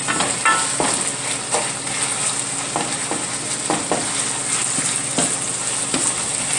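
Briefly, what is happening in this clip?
Ground pork sausage sizzling as it browns in a frying pan.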